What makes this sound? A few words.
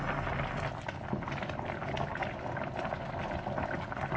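boiling pot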